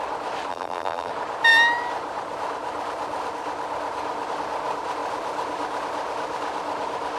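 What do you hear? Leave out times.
Metre-gauge electric passenger train running steadily, with a constant hum of several steady tones over the rolling noise.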